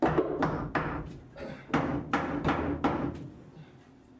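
Hammer striking a wooden framing ladder to tap it up into place under the joists: about ten quick knocks over three seconds, then it stops.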